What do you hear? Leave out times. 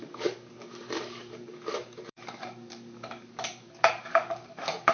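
Thin plastic soda bottle being cut with scissors: irregular crackling clicks and snips.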